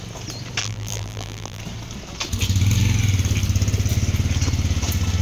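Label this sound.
vehicle engine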